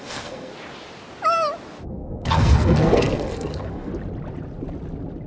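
A short cat-like meow, wavering in pitch, about one and a half seconds in, over a soft hiss. About a second later comes a rush of noise like surf breaking, which fades slowly.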